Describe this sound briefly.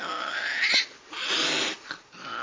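An angry cat yowling and growling in long, wavering drawn-out calls, broken by three short hisses. It is a threat display from a furious cat.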